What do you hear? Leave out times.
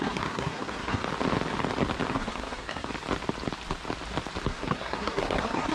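Heavy rain falling steadily, with many close drops striking the umbrella held overhead.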